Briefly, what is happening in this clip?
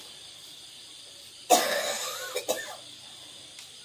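A person coughing in three loud bouts.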